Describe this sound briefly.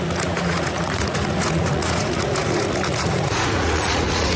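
Plastic mailer bag rustling and crinkling as it is handled and opened by hand.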